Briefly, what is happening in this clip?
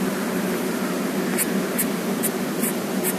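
Marker pen squeaking in a string of short strokes against the metal of a car door, marking the original position of the window regulator's bolt. Faint, over a steady low background hum.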